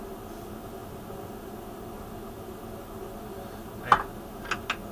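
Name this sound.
hand tools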